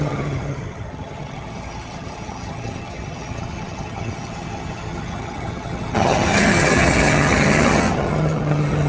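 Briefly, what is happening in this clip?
Caterpillar D9 bulldozer's diesel engine revving up and down several times with loud bursts of throttle, while its exhaust stack blows dark smoke.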